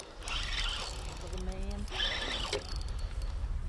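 Spinning reel being cranked against a hooked pike, under a steady low rumble from wind and handling on a chest-mounted camera, with a faint voice in the background.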